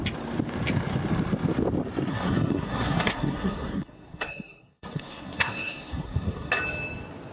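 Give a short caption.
Wind buffeting the microphone while a car passes.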